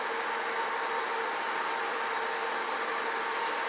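Steady hiss with a faint, even hum underneath and no distinct sounds standing out: the background noise of a zoo webcam's audio feed.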